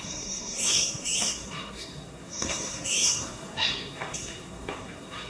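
Gouldian finches calling: short chirping notes, some with a high hissy edge, coming irregularly a couple of times a second.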